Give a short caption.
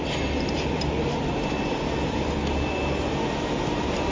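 Steady hum and drone of factory machinery running.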